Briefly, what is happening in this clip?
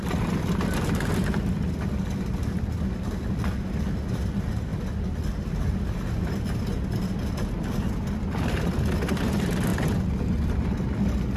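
Outdoor car-park ambience: a steady low mechanical hum.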